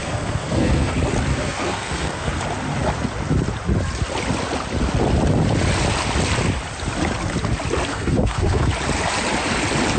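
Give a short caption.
Wind buffeting the microphone.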